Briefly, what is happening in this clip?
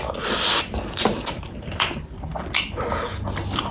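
A person biting and chewing spicy chicken lollipops in gravy, tearing the meat off the bone by mouth: many irregular sharp clicks of bites among the chewing.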